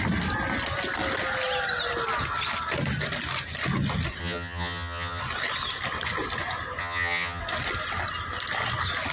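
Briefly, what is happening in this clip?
Goats eating cabbage: faint, frequent crunching and snapping of leaves as they bite and chew.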